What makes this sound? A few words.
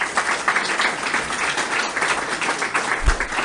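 audience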